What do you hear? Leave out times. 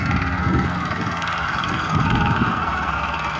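Two-wheel walking tractor's single-cylinder diesel engine running steadily while hauling a heavily loaded trailer.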